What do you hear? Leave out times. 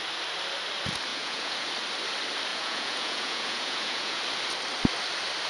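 Waterfall pouring over rock: a steady rush of falling water, with a few brief sharp knocks.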